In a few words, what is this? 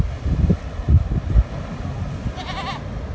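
goat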